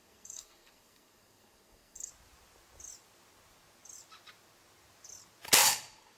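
A 4.5 mm air rifle fires a single shot, a sharp crack about five and a half seconds in and the loudest sound. Short, high bird chirps come every second or so before it.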